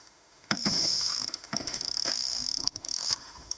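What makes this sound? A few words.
fishing reel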